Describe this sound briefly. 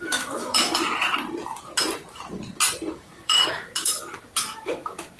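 Metal spoons clinking and scraping against small ceramic bowls as several people eat, in irregular sharp clicks with a few louder strikes.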